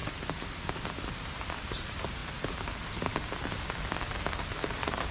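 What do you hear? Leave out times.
Heavy rain falling on an open umbrella overhead and on the surrounding forest leaves: a dense, steady patter of drops.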